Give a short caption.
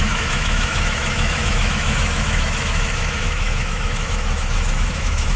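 Merlin 632 cubic-inch big-block V8 idling steadily after start-up, a deep low rumble.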